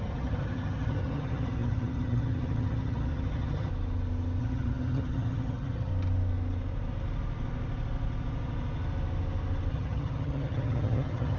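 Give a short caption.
Cat 730 articulated dump truck's diesel engine running, heard from inside the cab as the truck drives slowly, a steady low drone whose pitch drifts gently up and down.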